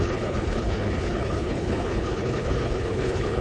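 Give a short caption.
Fendt 720 tractor heard from inside its cab, the engine idling steadily while the cab heater blower runs full bore, a constant rumble under an even rush of fan noise. A few faint ticks come through now and then.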